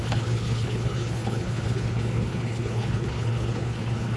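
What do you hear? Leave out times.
Shrimp and vegetables stir-frying in a frying pan with a faint sizzle, and a few light taps of a wooden spatula against the pan, over a loud steady low machine hum.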